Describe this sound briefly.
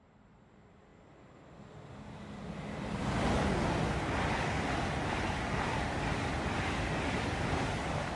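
Two coupled Hitachi Class 800 units run non-stop through the station.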